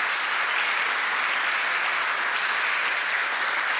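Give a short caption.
Audience applauding.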